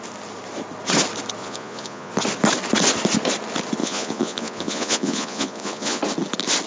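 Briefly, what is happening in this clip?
Irregular light clicks and taps close to the microphone, from fingers on a smartphone's touchscreen and body as it is handled and scrolled.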